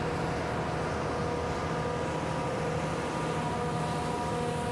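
John Deere 8430 tractor pulling an Amadas peanut combine, the engine and picker running steadily together. A constant low hum with a few steady higher tones sits over a wide, even rushing noise.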